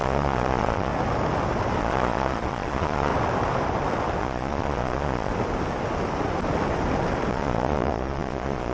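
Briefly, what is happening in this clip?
Steady drone of a light single-engine high-wing plane's engine and rushing air, heard throughout a low final approach and touchdown on the runway.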